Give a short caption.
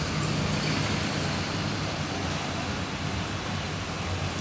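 City road traffic.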